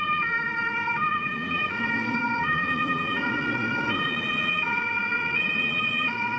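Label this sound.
siren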